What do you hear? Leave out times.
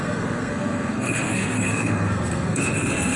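Manual metal lathe running under cut, a steady mechanical hum from its spindle drive and gears as the tool turns a large steel workpiece into curled chips.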